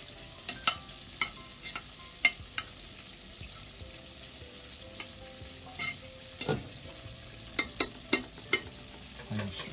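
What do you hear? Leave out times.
A spoon scrapes and knocks against an aluminium pot as cooked Spanish rice is dug up and fluffed, giving scattered sharp clicks over a steady sizzling hiss.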